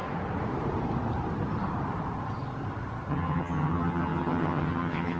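Outdoor traffic noise, with a louder low rumble, like a vehicle going by, that swells up a little past the midpoint and fades out about two seconds later.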